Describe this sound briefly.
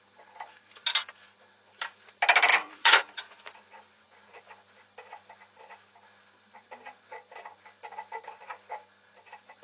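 Sped-up clicking, ticking and scraping of a small adjustable spanner working a screw extractor that turns a broken bolt out of an aluminium housing, with a few louder metal clanks.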